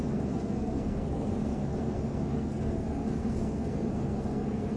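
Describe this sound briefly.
Steady road noise inside a moving car's cabin: the engine and tyres make a constant drone with a low steady hum underneath.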